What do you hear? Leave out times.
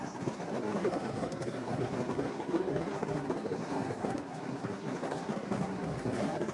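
Steady rumbling clatter of an alpine slide sled's small wheels rolling over wooden boardwalk planks and pavement, with many small clicks.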